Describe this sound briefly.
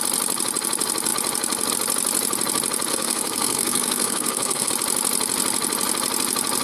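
Stationary diesel engine running at a steady speed, close up, with the knock of diesel combustion, just after its fuel-cam shims were reset.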